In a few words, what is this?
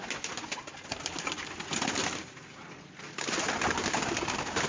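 pigeon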